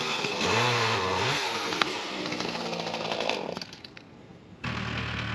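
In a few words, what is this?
chainsaw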